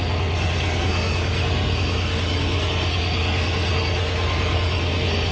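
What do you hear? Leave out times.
Diesel locomotives idling with a steady low drone.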